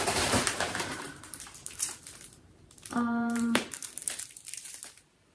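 Plastic wrapping crinkling and crunching as a plastic-wrapped roll of wall stickers is picked up and handled, with a short steady hum about two and a half seconds in, then fainter rustling.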